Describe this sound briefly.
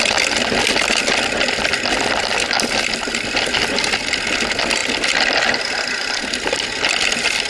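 A mountain bike riding down a rocky, rooty dirt trail: continuous rattling and clattering of the bike over stones and roots, with many sharp knocks over the noise of the tyres on dirt.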